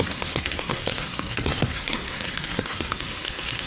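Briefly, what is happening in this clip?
Light rain falling on a puddled path and wet leaves.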